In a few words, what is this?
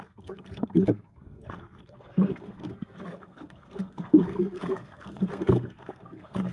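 boat hull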